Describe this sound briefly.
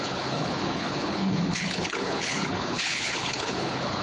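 Steady hum of running factory machinery around an automatic riveting machine.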